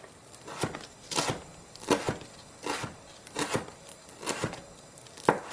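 Kitchen knife chopping green onions on a plastic cutting board: irregular sharp knocks, single or in quick pairs, about a dozen in all.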